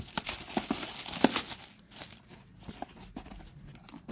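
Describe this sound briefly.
Metallic foil gift wrap being torn and crumpled off a box, a dense crackling rustle.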